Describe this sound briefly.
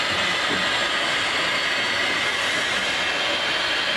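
Steam locomotive venting steam low beside its driving wheels, a steady hiss.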